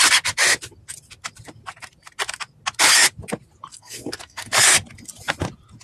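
Rubber hoses and plastic wiring being handled and pushed aside by gloved hands in an engine bay: scattered clicks with three louder scrapes, near the start, about two and a half seconds in and about four and a half seconds in.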